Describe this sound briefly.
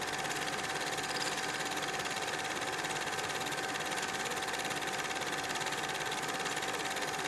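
8 mm film projector running: a steady mechanical whirr with a constant hum-like tone, unchanging throughout.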